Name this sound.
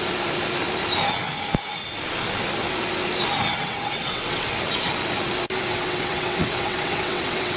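table saw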